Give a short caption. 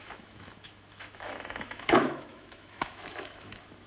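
Newspaper rustling as it is handled and its pages are shifted, in short irregular bursts with a few sharp clicks, over a steady low hum.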